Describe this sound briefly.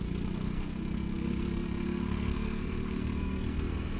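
Go-kart engine heard from on board the kart, running hard while lapping. Its pitch rises and falls in long sweeps as the kart accelerates and slows for corners.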